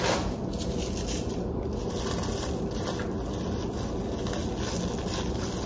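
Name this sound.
plastic bag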